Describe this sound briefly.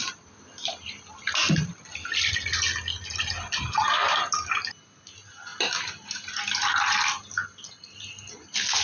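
Soaked biryani rice being tipped in batches into a large pot of boiling water, making a series of splashes.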